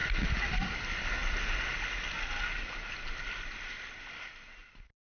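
Water rushing down a waterslide chute under an inflatable ride ring, with a sharp knock at the start and another under a second in. The rushing fades steadily away to silence about five seconds in.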